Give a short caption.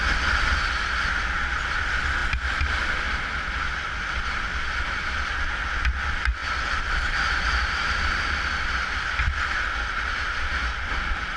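Honda CBR motorcycle riding along a road, heard from a GoPro mounted on the bike: steady engine and road noise with low wind rumble on the microphone and occasional knocks from bumps.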